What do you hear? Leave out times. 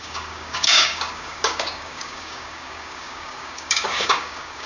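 A cordless power tool running in short bursts to undo a fastener on a truck frame.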